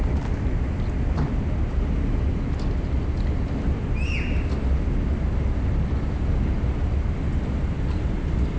berlin, plänterwald: spreeufer - coal freighter breaking ice
Berlin Plänterwald, cold winter Sunday afternoon. a coal freighter on its way to the nearby heating plant breaks the ice on river spree, then continues the transport.
(Sony PCM D50, DPA4060)